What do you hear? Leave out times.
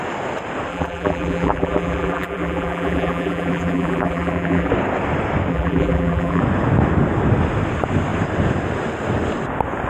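Sea surf washing against the rocks with wind buffeting the microphone, steady throughout, and a handful of sharp clicks and knocks scattered through it.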